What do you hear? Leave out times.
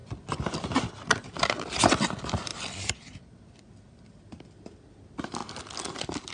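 Thin plastic packaging bags crinkling and rustling as they are pulled from a cardboard box and handled.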